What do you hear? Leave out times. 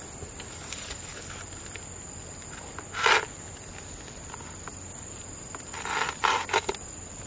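Insects chirring steadily in a high, fast-pulsing drone, with a few sharp knocks and clinks scattered through.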